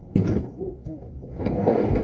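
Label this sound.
plastic toy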